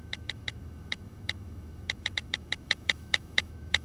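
Irregular, quick clicks of someone typing a message on a smartphone, about twenty taps, getting louder in the second half.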